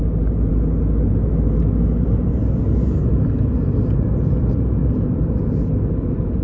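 Steady low rumble heard inside a car's cabin: engine and road noise.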